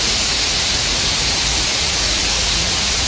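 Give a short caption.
Steady, even outdoor hiss with no distinct events, strongest in the upper range, over a faint fluttering low rumble.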